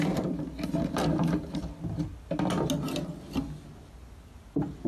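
Metal mesh screen lid of a glass terrarium rattling and scraping in its frame as it is slid and handled, with several sharp knocks, for about three and a half seconds. It then goes faint, with one more short knock near the end.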